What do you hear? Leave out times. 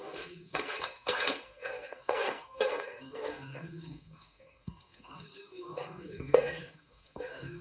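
A metal spatula scraping and clinking against a kadai in irregular strokes as grated carrot is stirred and fried, over a steady sizzle of hot fat.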